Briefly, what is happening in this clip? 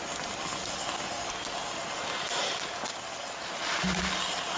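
Wood campfire crackling, with scattered sharp pops over a steady hiss.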